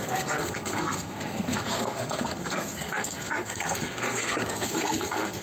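Belgian Malinois dogs moving about on concrete, with scattered short scuffs and taps and a few brief, faint whimpers and yips.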